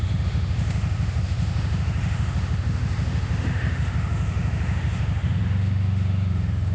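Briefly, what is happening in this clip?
Gleaner combine engine running steadily close by, with a low, even drone.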